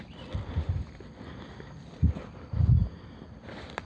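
Footsteps on a dirt forest trail: a handful of soft, low thuds as a person walks, the sharpest one a little past the middle. A faint steady high-pitched hum runs underneath.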